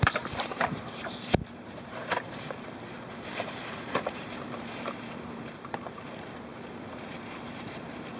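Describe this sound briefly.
Hands working a wet pond liner against a black plastic pond filter box.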